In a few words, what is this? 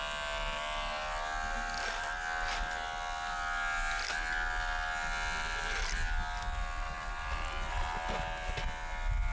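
hair clippers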